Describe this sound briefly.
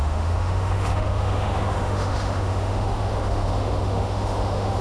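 Heavy diesel machinery, a wheel loader and ten-wheel dump trucks, running steadily with a deep engine rumble.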